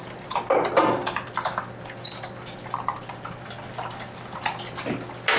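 Computer keyboard being typed on in short bursts of key clicks, with pauses between the bursts.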